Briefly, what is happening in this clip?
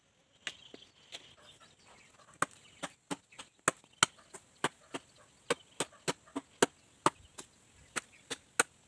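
Machete chopping fallen tree branches.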